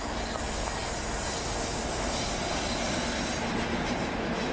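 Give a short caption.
GBRf Class 50 diesel locomotives, with their English Electric 16-cylinder engines, running past with a passenger train.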